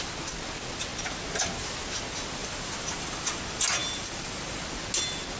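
Steel exhaust springs and a spring puller clinking against the exhaust pipe as the springs are hooked on at the muffler joint: four short, sharp metallic clicks, a couple ringing briefly, the loudest about four and a half seconds in.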